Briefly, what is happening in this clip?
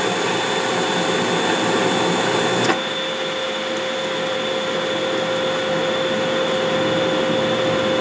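Carrier 92% condensing gas furnace running with a steady whir from its inducer fan under the hiss of the lit burners.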